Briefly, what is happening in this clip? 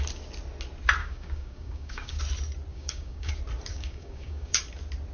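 Irregular clicks, snips and clatters as wires on a battery pack are cut with a hand cutting tool. The hard plastic vacuum housing and its rechargeable cells knock and rattle in the hands.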